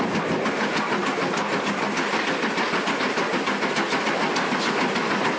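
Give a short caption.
GWR 4575-class 'Small Prairie' 2-6-2T steam locomotive running under steam, heard loud and close from beside its cab: steam exhaust, running gear and wheels on the rails.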